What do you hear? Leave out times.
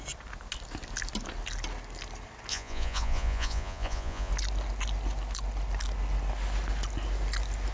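Steel knives and forks clicking and scraping against a cast-iron pot-lid griddle as hamburger steaks are cut, with biting and chewing.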